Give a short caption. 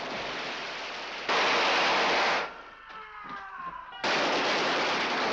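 Sustained machine-gun fire from a film soundtrack, heard as dense continuous automatic fire.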